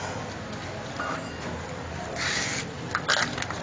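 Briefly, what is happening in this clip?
Oiled hands tapping and slapping msemen dough flat on a granite countertop: a scattering of sharp taps.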